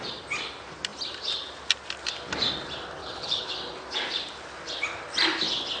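Farmyard birds calling: short, scattered chirps and calls over a quiet background, with a couple of sharp clicks a little after a second and a half and near two seconds in.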